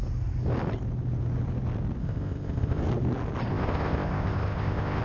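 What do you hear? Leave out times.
Steady drone of a small propeller plane's engine heard from inside the cabin, with rushing wind noise.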